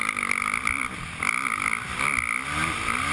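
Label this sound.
dirt bike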